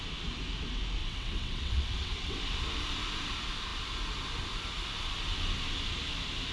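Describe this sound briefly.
Steam hissing steadily at the Waddon stationary steam engine as it is being started, over a low rumble.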